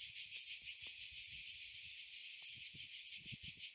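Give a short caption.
Cicadas in a loud, steady chorus.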